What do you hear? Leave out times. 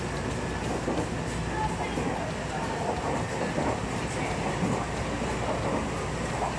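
Tobu Tojo Line commuter train running at speed, heard from inside the carriage: a steady rumble of wheels and running gear as the train picks up speed from about 65 to 85 km/h.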